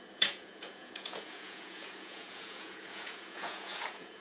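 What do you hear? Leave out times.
Handling of a folding stainless-steel rod fire stand and its thin metal mesh: a few sharp clicks and taps.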